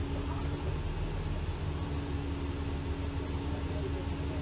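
Alexander Dennis Enviro 400 double-decker bus running on the road, heard from inside the passenger saloon: a steady low rumble with a held whine that drops out about a second in and returns at a slightly higher pitch.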